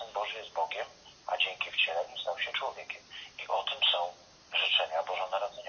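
Speech only: a person talking continuously in short phrases, the voice thin and narrow-sounding as over a telephone line.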